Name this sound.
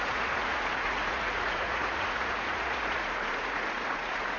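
applause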